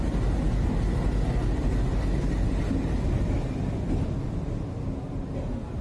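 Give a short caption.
Diesel locomotive hauling a passenger train into the platform.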